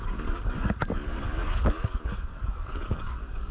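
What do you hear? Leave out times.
Yamaha two-stroke dirt bike engine under race throttle, its pitch climbing and falling again and again as the throttle is opened and shut. A steady low rumble runs underneath, with a few sharp knocks.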